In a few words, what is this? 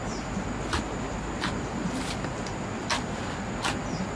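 strikes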